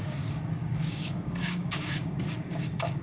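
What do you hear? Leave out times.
Pastry brush stroking ghee over the surface and sides of a nonstick pan.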